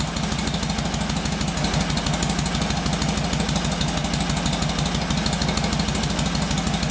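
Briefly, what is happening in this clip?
1946 Harley-Davidson FL 1200 Knucklehead V-twin engine idling steadily, with an even, rapid beat of firing pulses.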